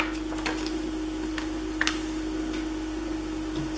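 A few faint, sharp ticks and clicks of adhesive enamel dots being peeled off their plastic backing sheet and pressed onto the paper layout, over a steady hum.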